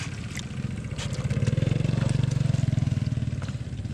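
A small engine running steadily with a fast even beat, growing louder about one and a half seconds in and easing off near the end. Over it come wet squelches and clicks of hands digging in thick mud.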